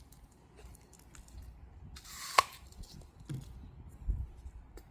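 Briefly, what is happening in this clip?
A dachshund finishing a mouthful of apple.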